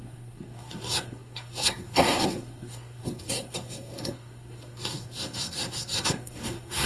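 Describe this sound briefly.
Soapstone scraping in short strokes across a steel lawnmower blade as the knife outline is marked, with steel pieces sliding and rubbing on a steel worktable.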